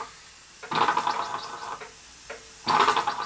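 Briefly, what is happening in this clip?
Castle Products Model B toy steam engine being turned over by hand at the flywheel.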